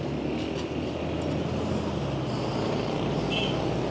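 City street traffic: motor vehicle engines running and passing on a busy road as a steady low rumble.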